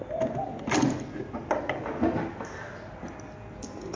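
Light clicks and knocks from the bobbin compartment of a Butterfly sewing machine as a new bobbin is fitted under the needle plate; the sharpest knock comes about half a second in, with a few smaller clicks after it.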